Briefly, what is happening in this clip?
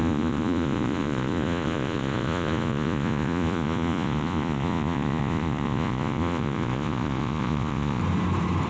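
Yanmar AW70V rice combine harvester running as it harvests, its engine and threshing machinery a steady mechanical noise.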